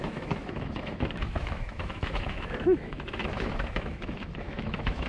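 Mountain bike clattering over rocky trail: a dense run of small knocks and rattles from tyres striking rock and the chain and frame shaking, over a steady rush of wind noise. One brief louder sound about three seconds in.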